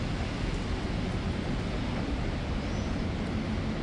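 Heavy downpour: a steady, even hiss of rain.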